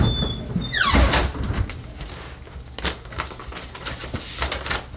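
An interior door clicks shut, followed about a second later by a falling swish, then faint knocks and rustling of handling.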